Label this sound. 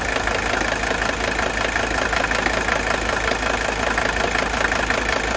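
diesel engine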